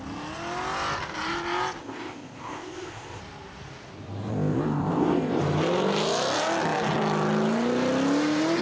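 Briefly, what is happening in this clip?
Naturally aspirated LS7 440 V8 (Mast Motorsport) of a Nissan S13 pick-up drift car revving hard in repeated rising and falling bursts while drifting, with tyres squealing and crackles from its backfire/crackle ECU map.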